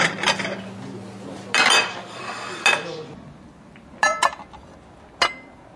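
Dishes and cutlery clattering, with a handful of sharp clinks and knocks. One double clink about four seconds in rings briefly.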